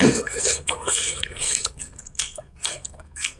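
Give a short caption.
Close-miked eating by hand: chewing with many quick, irregular wet mouth clicks and smacks, along with fingers mixing and scooping rice on a plate.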